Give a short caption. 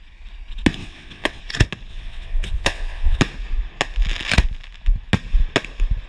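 Fireworks being fired at close range.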